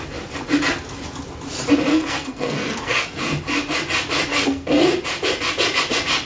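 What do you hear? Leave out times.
A small glue brush scrubbing against the spruce top of an old violin, working glue into an open crack: a dense, fast scratchy rubbing on wood.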